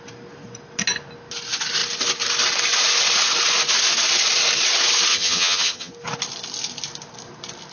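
Plastic wrap crinkling and rustling as a filled tortilla is rolled up tightly inside it, dense for a few seconds and then thinning to scattered rustles. A sharp click comes just before the crinkling starts.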